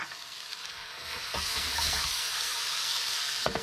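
Beef and broccoli sizzling in a wok over high heat as the sauce thickens with cornstarch slurry, getting louder about a second in when a wooden spatula starts stirring, with a couple of scrapes of the spatula against the wok.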